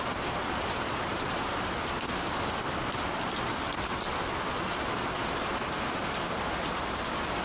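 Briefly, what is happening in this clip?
Steady rain falling, a constant hiss scattered with sharp ticks of individual drops.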